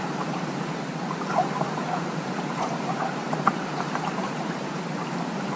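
Underwater sound picked up by a submerged camera on a lake bed: a steady hiss with faint scattered clicks and ticks.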